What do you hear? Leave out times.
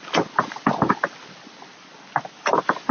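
Clear acrylic stamp block tapping down onto card stock on a tabletop: light knocks and clicks in clusters.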